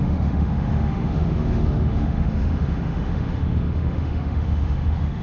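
Motor vehicle engine running close by, a low steady rumble that eases off near the end.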